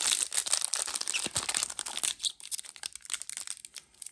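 Foil booster pack wrapper crinkling and crackling in the hands as it is torn open, busiest in the first two seconds and thinning out in the second half.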